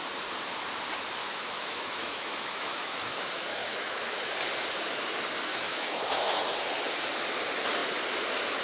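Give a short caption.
River water rushing over rocks and boulders in shallow rapids.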